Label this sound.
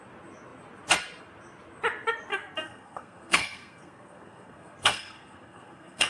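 parakeet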